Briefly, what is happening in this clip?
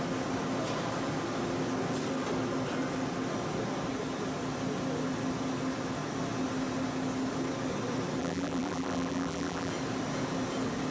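CNC milling machine cutting a metal mold cavity with a small end mill.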